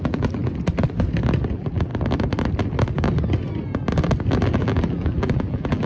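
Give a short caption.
Aerial fireworks display.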